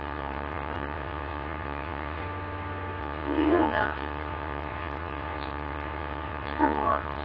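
Steady electrical mains hum with a buzz on the recording, broken three times by short murmured voice sounds: near the start, about three and a half seconds in, and about six and a half seconds in.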